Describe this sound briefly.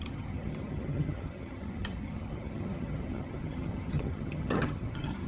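Small metal clicks and taps of a Singer sewing machine's bobbin winder parts being handled and fitted by hand.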